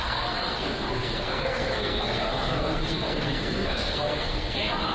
Nangan Airport, Taiwan - Walked into the airport lobby
Walked into the airport lobby
福建省 (Fujian), Mainland - Taiwan Border, 14 October 2014